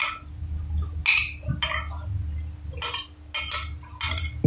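Metal spoon clinking against a ceramic soup bowl while eating, about eight sharp clinks spread irregularly over a few seconds.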